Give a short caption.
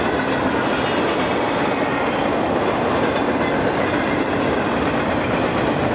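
A freight train's diesel locomotives approach and pass, sounding two horn blasts.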